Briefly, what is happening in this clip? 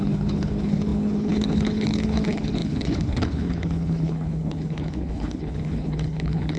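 Inside the cabin of a car lapping a road course at speed.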